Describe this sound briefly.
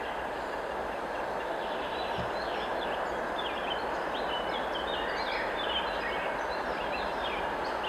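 A VL80t electric locomotive hauling a freight train approaches from a distance: a steady rumble and hiss that slowly grows louder. Birds chirp throughout.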